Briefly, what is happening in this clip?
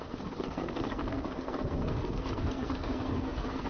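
Electric mountain bike riding over a trail: a steady motor whine under the low rumble of wind on the microphone and the knobby Wolfpack Enduro tyres rolling over rough ground, with occasional knocks and rattles from the bike.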